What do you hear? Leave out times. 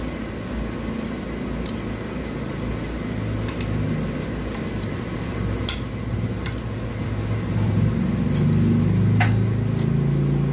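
Metal automatic-transmission parts clinking and knocking as they are handled and taken apart, in scattered bursts over a steady low hum.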